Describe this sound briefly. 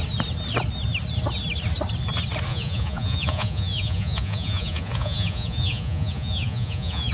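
Chicks peeping continuously.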